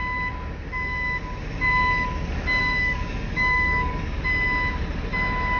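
Backup alarm of a reversing dump truck delivering road base: a steady string of single beeps about once a second, over the low rumble of the truck's diesel engine.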